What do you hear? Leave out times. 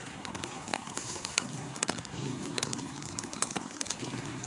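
Indistinct voices of people on the ice, too faint to make out, with many scattered sharp clicks.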